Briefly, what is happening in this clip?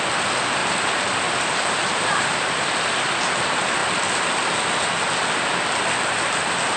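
Heavy rain falling onto standing floodwater, a steady dense hiss of drops splashing on the water surface.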